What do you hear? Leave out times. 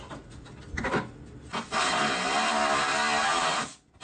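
Cut-off wheel grinding through the steel top of a car's frame rail, with its pitch wavering under load.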